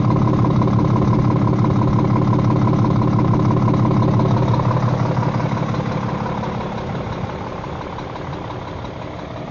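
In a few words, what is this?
truck engine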